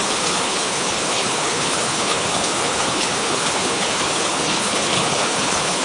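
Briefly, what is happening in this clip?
Steady even hiss with a fine crackle, unchanging throughout; no separate glove snaps or wrapper rustles stand out above it.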